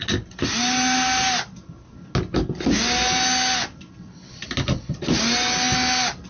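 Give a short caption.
Cordless drill-driver backing out the four screws of a concealed cabinet hinge from a melamine door panel.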